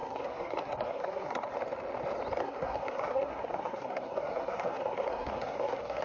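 Plastic toy truck pushed by hand along rough concrete: its plastic wheels roll with a steady gritty rumble full of small rapid clicks.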